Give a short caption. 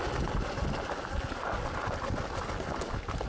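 Electric dirt bike riding on a trail: a thin motor whine that rises and falls with the throttle under heavy wind buffeting on the microphone, with a few sharp knocks from the bike over rough ground.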